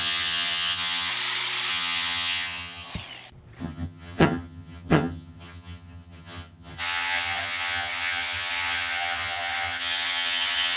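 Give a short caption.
Angle grinder with a carving disc grinding into wood, a steady hiss.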